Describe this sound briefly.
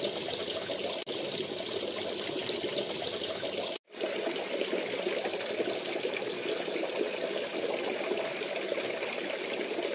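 Water splashing and trickling steadily into a fish pond, a continuous gurgle.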